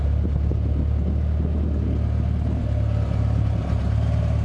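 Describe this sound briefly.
1965 MG Midget's overhauled BMC A-series four-cylinder engine idling steadily.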